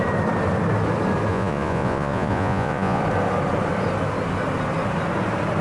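Jet airliner on final approach: steady engine noise with a faint high whine that slowly drops in pitch.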